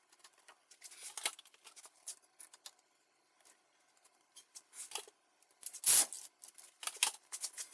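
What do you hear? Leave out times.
Scattered metallic clicks and clinks of hand tools and steel suspension parts as a bolt is fitted at a car's front steering knuckle.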